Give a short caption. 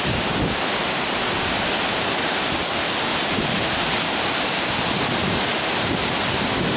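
Steady rush of a waterfall over rock.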